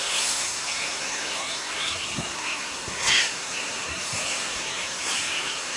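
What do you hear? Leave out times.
Outdoor ambience with small chirps, likely birds. A motor vehicle passes.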